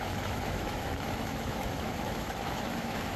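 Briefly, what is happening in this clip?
Heavy rain pouring steadily onto a flooded road.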